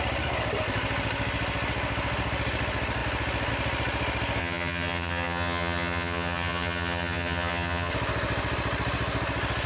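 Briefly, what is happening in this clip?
Kawasaki Ninja 250's parallel-twin engine at low speed, the revs rising and falling a few times.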